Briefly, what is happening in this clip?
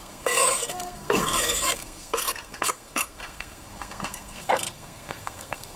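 Metal utensils clinking and scraping against a cooking pot over food sizzling.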